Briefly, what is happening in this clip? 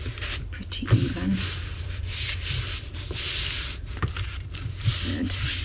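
Hands rubbing and smoothing sheets of paper flat against a journal cover.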